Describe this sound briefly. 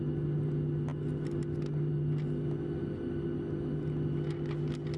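Boeing 737-700's CFM56 turbofan engines running at taxi power, heard inside the cabin: a steady hum with a thin high whine and an even rumble, and a few faint ticks.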